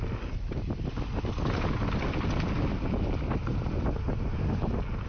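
Wind rushing over the camera microphone on a mountain bike riding fast down a dirt trail, with the rumble and rattle of the tyres and bike over the dirt.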